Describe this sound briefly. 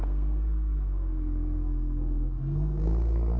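Mk7 VW Golf GTI's turbocharged 2.0-litre four-cylinder through a VW Racing Cup Edition exhaust. It cruises with a steady low drone.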